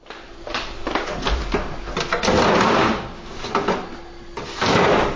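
Silence for almost a second, then the plastic drawer of an upright freezer being pulled open, with clunks, rattles and scraping as a phone is lifted out of it, over a faint steady hum.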